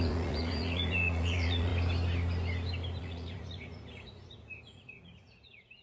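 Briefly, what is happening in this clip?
Birds chirping in quick short calls over a steady low hum, the whole sound fading out gradually to silence.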